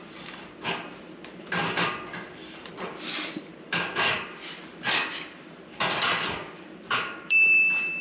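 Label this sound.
wrench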